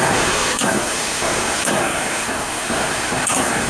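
Four faint, scattered clicks of a computer mouse, spread a second or more apart, over low background hiss.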